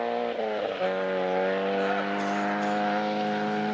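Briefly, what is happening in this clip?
Rally car engine running hard at high revs, its pitch climbing steadily as it accelerates.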